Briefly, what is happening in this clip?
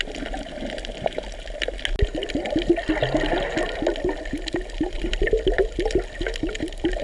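Muffled underwater sound of a submerged camera: water churning and bubbling, with scattered sharp clicks and crackles.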